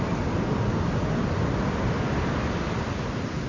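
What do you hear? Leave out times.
Ocean surf washing on the shore, a steady rushing noise, with wind buffeting the microphone.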